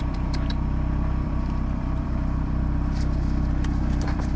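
Steady low hum of an idling vehicle engine, even and unchanging, with a few faint clicks and rustles in the leaf litter about three seconds in.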